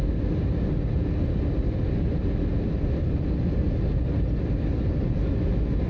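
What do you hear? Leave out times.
Steady drone of an Airbus A320-200's engines and airflow heard from inside the cabin, a deep, unchanging noise with a faint hum of steady tones in it.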